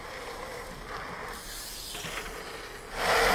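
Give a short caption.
Mountain bike riding dirt jumps and berms: knobby tyres hissing and skidding over loose dirt in repeated surges, with the rear freehub's ratchet buzzing at times while coasting. A few sharp thuds are heard along the way.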